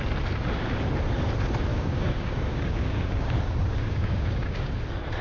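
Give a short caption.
Enduro motorcycle ridden hard over a rough dirt trail: the engine running under continuous, heavy wind rumble on the bike-mounted camera's microphone.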